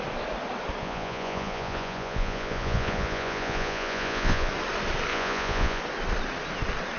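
Wind buffeting the microphone over a steady rushing hiss, the gusts growing stronger and more uneven from a little over two seconds in.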